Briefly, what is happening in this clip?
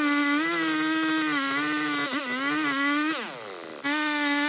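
A Stihl MS 382 two-stroke chainsaw with a 25-inch bar runs at high revs, ripping lengthwise along a red meranti log, its pitch dipping again and again as the chain bites into the wood.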